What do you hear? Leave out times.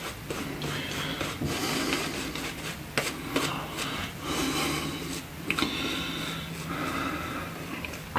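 Shaving brush swirling lather on a face.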